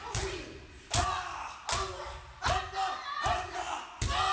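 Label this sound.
haka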